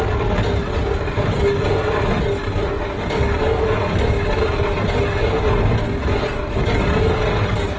Athen, Victoria - metro entrance, scatchy escalator
this escalator at Victoria metro station doesn't sound very healthy.
(Sony PCM D50, OKM2)
6 April, ~22:00